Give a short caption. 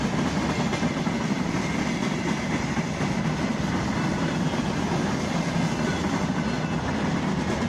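Freight train of open-top gondola wagons rolling past, its wheels running on the rails in a steady loud noise.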